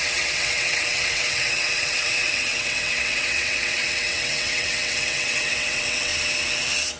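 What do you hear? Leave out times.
Jet 18-inch 3 hp bandsaw with a 1/4-inch Timberwolf blade ripping curly maple into a thin panel. The motor runs steadily.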